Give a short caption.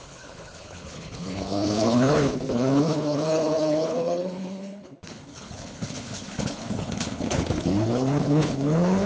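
Rally car engines revving hard, their pitch climbing and dropping again and again through gear changes and lifts, in several separate passes that cut off abruptly from one to the next.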